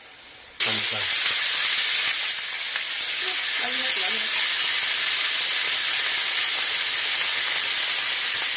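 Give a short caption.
Potato mochi frying in oil in a nonstick pan, sizzling.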